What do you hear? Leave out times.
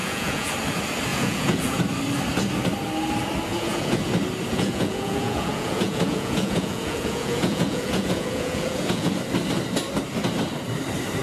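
A Tokyo Metro 2000 series Marunouchi Line train running along the track.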